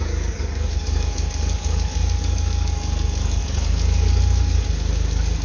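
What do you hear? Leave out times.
Mitsubishi Starion's turbocharged G54B 2.6-litre four-cylinder idling with an aftermarket 284H camshaft.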